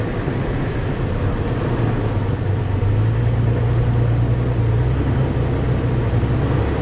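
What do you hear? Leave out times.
Toyota FJ Cruiser's 4.0-litre V6 engine running under varying throttle, its note swelling and easing.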